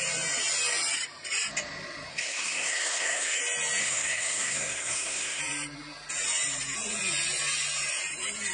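Spinning abrasive disc on a motor spindle grinding onyx marble, a loud steady hiss that drops out briefly three times as the stone is lifted off the disc, about a second in, around one and a half seconds in and near five and a half seconds in.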